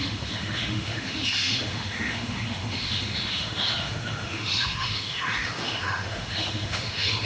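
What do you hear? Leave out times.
Many small birds chirping and twittering, with two sharper, louder calls.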